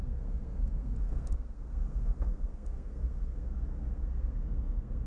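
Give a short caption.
Daihatsu Copen driving along at a steady pace, heard from the car: an unbroken low rumble of engine, road and wind noise.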